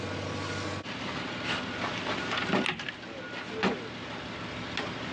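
A steady low hum cuts off about half a second in. A few sharp clunks and knocks follow, the loudest about two and a half seconds in, as a plastic jug of John Deere Hy-Gard transmission-hydraulic fluid is handled and tipped into the tractor's filler.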